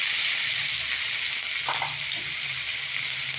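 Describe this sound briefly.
Chopped onions sizzling in hot oil.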